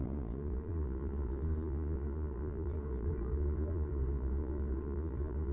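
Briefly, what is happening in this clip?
Steady roar of a jet airliner's cabin in flight, engine and airflow noise.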